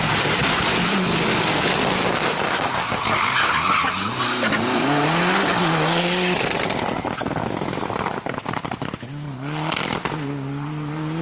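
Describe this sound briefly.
Mitsubishi Lancer Evolution rally car driven hard on tarmac, its tyres scrubbing and skidding through the turns. After the midpoint the engine revs up repeatedly with short breaks between, like rapid gear changes under acceleration.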